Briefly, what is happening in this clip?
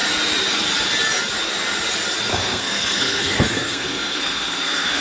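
Steady, loud machine-like noise with a constant high whine, running without a break.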